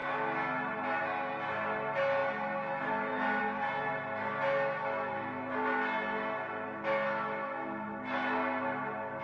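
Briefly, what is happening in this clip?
Five swinging church bells, tuned a°, c♯', e', f♯' and a', ringing together in a full peal.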